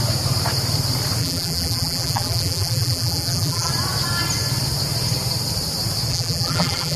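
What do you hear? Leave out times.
Steady high-pitched insect drone, with a low steady rumble beneath it and a few faint short chirps and ticks.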